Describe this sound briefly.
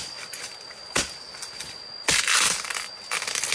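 A series of sharp knocks.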